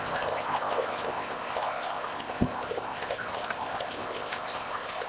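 Creek water running over rocks: a soft, steady rush with faint trickling, and a single small knock about two seconds in.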